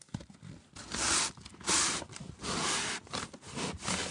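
Cardboard packaging scraping and rustling in four or five strokes of about half a second each, starting about a second in, as parts are pulled and worked out of a box.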